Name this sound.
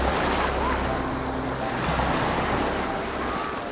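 ocean waves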